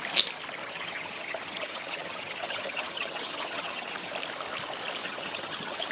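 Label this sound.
stream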